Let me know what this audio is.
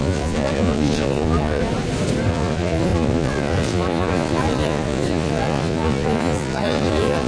Recording of a village main square where people are having a drink outside. This has been done at St Gildas de Rhuys in Bretagne